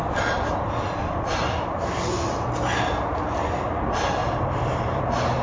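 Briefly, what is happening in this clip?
A man breathing hard during a burpee workout in a weight vest.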